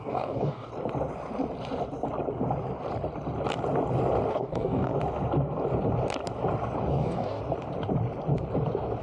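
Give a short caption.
A fishing surfski being paddled hard at sea: rhythmic paddle splashes over water rushing along the hull, the rush growing fuller and a little louder as the ski picks up speed on boat waves.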